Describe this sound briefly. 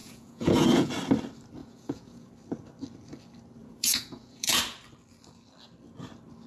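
Handling noises.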